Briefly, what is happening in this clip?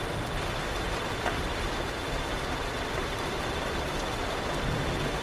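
Recorded thunderstorm ambience: a steady hiss of rain.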